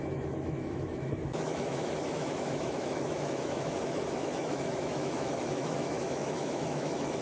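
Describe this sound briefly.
Steady rush of jet engine and airflow noise heard inside the cockpit of a Blue Angels F/A-18 Hornet in flight.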